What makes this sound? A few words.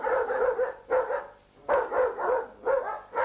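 dog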